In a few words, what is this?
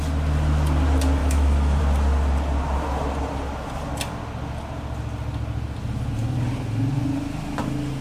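vehicle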